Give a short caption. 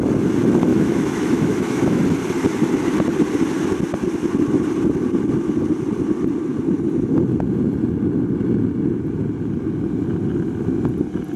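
Yamaha R1 superbike's 998 cc crossplane inline-four engine running hard at track speed, heard from onboard with wind rush. Its pitch dips and climbs again a few times, as on gear changes.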